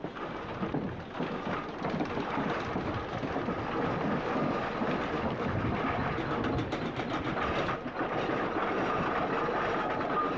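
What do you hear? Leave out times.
Steam road engines running close by.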